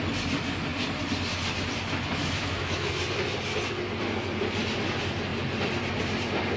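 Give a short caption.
Running noise of a UIC-Z1 passenger coach travelling at speed, heard from inside: a steady rumble of wheels on the track with a few sharp wheel knocks over rail joints.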